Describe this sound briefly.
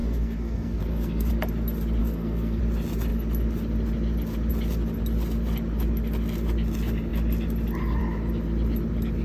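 Dogs at play, making a few short, pitched vocal sounds over a steady low background hum.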